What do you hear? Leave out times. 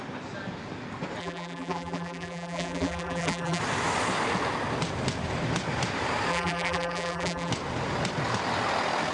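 A train passing on the line: a steady rumble with a low hum.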